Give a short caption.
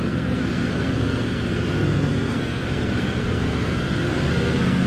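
Engines of 79 series LandCruiser 4WD utes working through deep mud ruts, revving with the pitch rising and falling as the throttle comes on and off.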